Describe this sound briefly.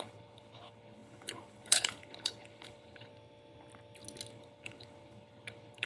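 Close-up eating sounds: mouth-chewing of rice, with irregular clicks and scrapes of a plastic spoon against a ceramic plate.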